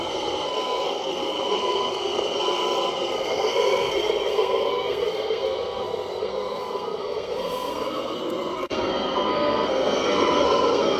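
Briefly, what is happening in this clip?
RC truck sound unit playing a diesel truck engine through its small speaker. The engine note rises and falls with the throttle, and a short high beep repeats quickly and steadily, like a reversing warning.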